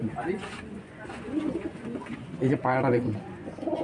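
Domestic pigeons cooing, low and repeated, with a man's voice breaking in briefly about three seconds in.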